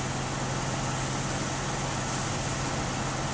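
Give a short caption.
Engine idling steadily with a constant low hum. The background noise changes abruptly a few times.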